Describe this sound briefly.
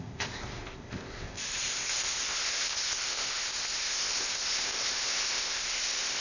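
Air spray gun laying a coat of clear over a freshly painted bumper: a loud, steady hiss of air and atomised paint.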